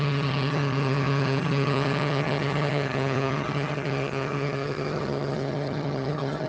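Case IH Steiger 500 four-wheel-drive tractor's diesel engine running steadily as it drives past towing a field cultivator, slowly fading.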